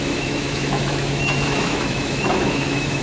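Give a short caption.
Steady machinery noise of a running cast stretch film production line, the hum of its extruder and winder drives.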